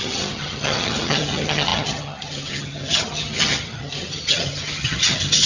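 People talking as they walk, with a few sharp knocks and clicks near the end.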